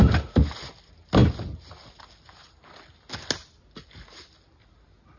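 A few heavy thuds close together, then a sharp knock about three and a half seconds in.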